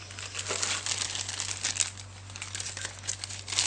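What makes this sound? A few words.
plastic bag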